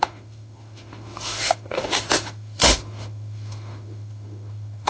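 Card-making supplies being handled on a craft desk, including a plastic ink pad case: a short rustle, then a quick run of sharp plastic clicks and taps, the loudest about three seconds in, and one more click near the end.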